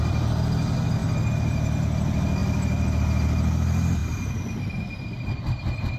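M1 Abrams tank running close by: a steady high whine from its gas-turbine engine over a heavy low rumble. The low rumble falls away about three and a half seconds in.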